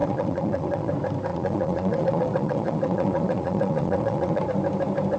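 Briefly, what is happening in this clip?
Jones sewing machine driven by its electric motor, sewing a straight stitch at its longest stitch length: a steady motor hum with the rapid, even ticking of the needle mechanism.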